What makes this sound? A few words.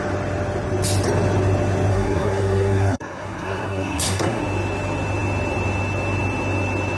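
spray dryer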